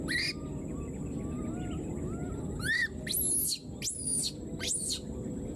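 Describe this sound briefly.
Baby macaque giving short, shrill squeaking calls, about a dozen scattered irregularly, some in quick pairs, with softer chirps in between over a steady low hiss: separation calls of an infant left without its mother.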